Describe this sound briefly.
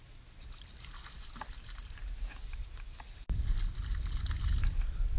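Small inflatable boat on choppy water.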